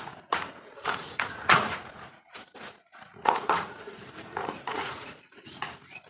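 Hands crumbling dry, powdery earth and letting it pour back into a plastic tub: a run of short, gritty rustling pours and crunches, with a brief lull a little before the middle.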